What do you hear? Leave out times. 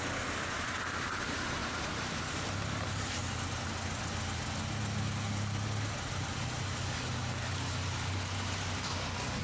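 2007 Honda CB1300 Super Touring's inline-four engine idling steadily through a Moriwaki aftermarket muffler.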